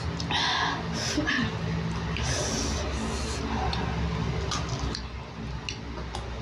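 Crunching bites and chewing of crisp unripe Indian mango slices, in short noisy bursts with a few sharp clicks in the second half.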